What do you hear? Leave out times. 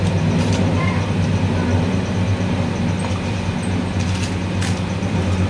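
Scattered light clicks and clinks as sliced nuts are sprinkled by hand over barfi in a foil tray, over a steady low hum.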